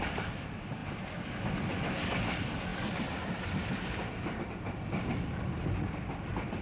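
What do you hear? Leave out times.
A train running, heard from on board: a steady loud rumble with the clatter of wheels on the rails.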